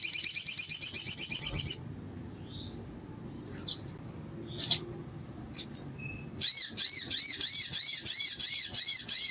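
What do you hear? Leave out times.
Male olive-backed sunbird singing in a cage.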